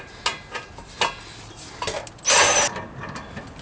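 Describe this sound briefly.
Hand tools working on a 2006 Toyota Corolla's exhaust pipe from underneath.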